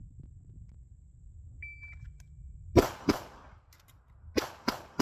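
Shot-timer start beep, then a CZ Shadow 2 pistol fired twice in quick succession. After a pause of about a second for the reload, it fires four more quick shots.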